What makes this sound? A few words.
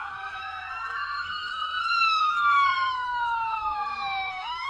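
siren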